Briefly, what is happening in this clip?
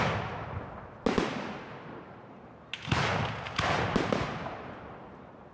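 Aerial firework shells bursting in a display. Sharp bangs come in groups.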